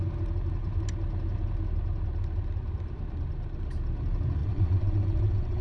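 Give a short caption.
Isuzu Erga city bus heard from inside while driving: the diesel engine and drivetrain rumble low and steady.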